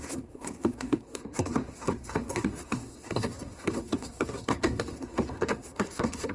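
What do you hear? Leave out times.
A brush scrubbing hard inside the plastic detergent-drawer cavity of a washing machine, rapid irregular back-and-forth strokes of bristles scraping on plastic, clearing black mould.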